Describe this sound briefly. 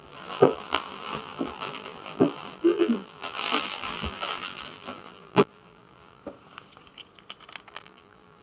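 Close handling noises.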